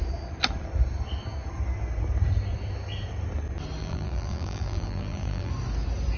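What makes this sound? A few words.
lighter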